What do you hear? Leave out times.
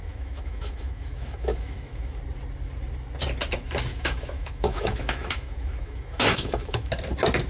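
Small clicks and taps from handling wires, a small circuit board and the vacuum's plastic housing, over a steady low hum. Two denser flurries of clicking come late on.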